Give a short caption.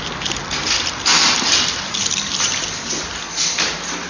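Footsteps walking along a concrete balcony and into a stairwell, with a few sharp knocks.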